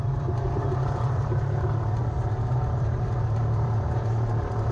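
Off-road vehicle's engine running steadily, heard from on board while driving a rough dirt trail, with a strong, even low hum.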